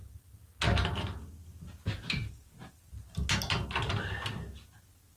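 Manual shrinker stretcher with stretching jaws clamping and stretching a 1.4 mm sheet-metal flange: two sharp metallic clunks about two and a half seconds apart, each fading over about a second, with a few lighter clicks between.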